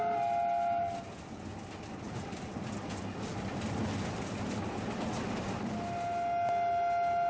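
WDM2A diesel locomotive's horn sounding a steady chord, heard from inside the cab, cutting off about a second in. The locomotive's running noise on the track fills the gap until the horn sounds again about six seconds in.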